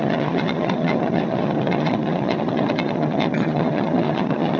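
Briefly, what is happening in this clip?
Slow block-lava front of Hekla advancing: cooled, glassy lava blocks cracking, breaking and tumbling in a steady dense crackle over a rumble, sounding like breaking glass.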